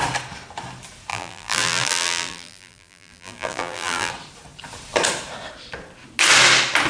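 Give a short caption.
Plastic case of a Seagate Expansion external hard-drive enclosure being prised apart and its top shell pulled off by hand: a series of scrapes and rubs.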